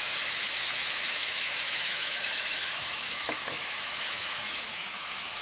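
Squid frying in oil in a wok: a steady sizzling hiss.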